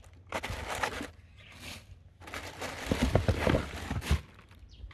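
Wrapping paper rustling and crinkling in spells as football boots are lifted out of their shoebox, with a single sharp thump about four and a half seconds in.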